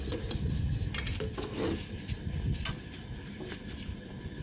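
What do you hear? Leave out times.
Wiring being handled inside a solar inverter's metal case: plastic connectors and sleeved cables clicking and rubbing.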